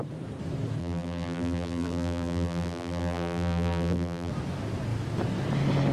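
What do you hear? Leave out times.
Propeller aerobatic plane's engine passing overhead.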